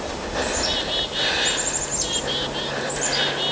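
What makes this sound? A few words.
bird calls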